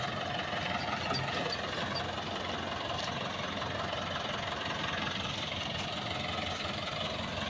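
Tractor diesel engine running steadily while it drives a rear-mounted rotavator over grassy ground.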